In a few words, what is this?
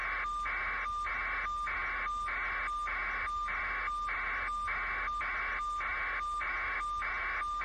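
backup alarm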